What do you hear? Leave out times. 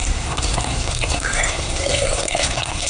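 Running water splashing into a mesh tea strainer and trickling through into a plastic cup, rinsing vinegar off decapsulated brine shrimp cysts.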